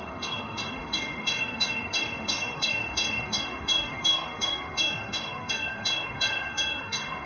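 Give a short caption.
Railroad grade-crossing warning bell ringing in fast, even dings with the gates down, signalling an approaching train.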